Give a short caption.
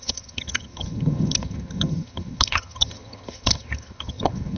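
Close-up wet mouth sounds of ASMR ear eating: irregular sharp lip and tongue clicks and smacks right at the microphone, with a couple of softer rustling stretches between them.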